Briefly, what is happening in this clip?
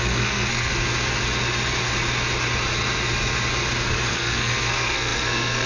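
Bee vacuum running steadily, its motor hum under the rush of air through the hose as it sucks up bees.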